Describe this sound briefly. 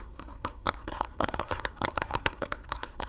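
Long fingernails scratching and tapping on a small white cardboard Apple box.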